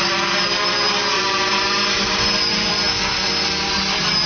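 DJI F550 hexacopter's six brushless motors and propellers whining steadily as it hovers low. The pitch shifts up or down in small steps a few times as the motors adjust to hold it in place.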